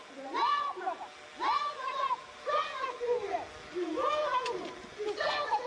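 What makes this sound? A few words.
voice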